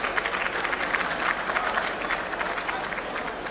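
Audience applauding, a dense patter of many hands clapping that begins to die away near the end.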